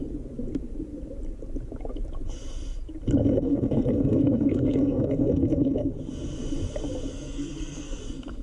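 A scuba diver breathing through a regulator underwater: hissing inhales alternate with bubbling exhales, and the loudest stretch of bubbles falls in the middle.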